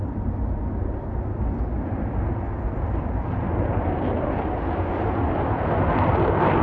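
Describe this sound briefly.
Jet aircraft engine noise on an airfield.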